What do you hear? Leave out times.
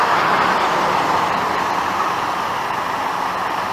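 Truck and traffic running on a wet street.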